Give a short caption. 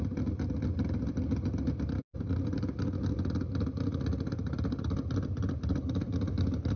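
Dodge Demon drag car's engine running steadily at idle, with no revving.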